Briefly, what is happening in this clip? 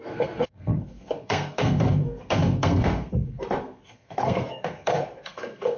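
Irregular knocks, taps and thuds, several close together at times, in a small room.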